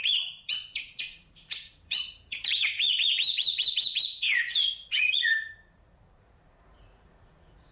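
Orange-headed thrush singing loudly: quick, varied whistled notes with a fast run of repeated rising notes in the middle, falling silent about six seconds in.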